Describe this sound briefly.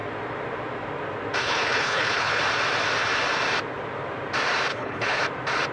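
Airbrush spraying paint in short triggered bursts.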